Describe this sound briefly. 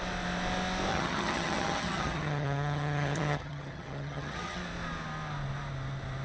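Rally car engine heard from inside the cabin, revving up and dropping back again and again through gear changes and corners.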